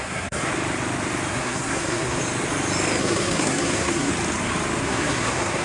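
Steady outdoor background noise with a low droning hum.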